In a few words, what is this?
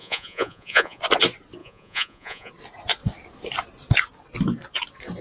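chewing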